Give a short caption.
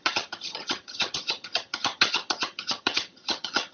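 Rider-Waite tarot cards being shuffled by hand.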